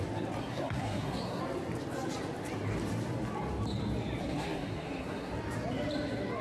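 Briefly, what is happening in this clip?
A basketball bouncing on a concrete court during play, a few sharp knocks over a steady hum of spectators.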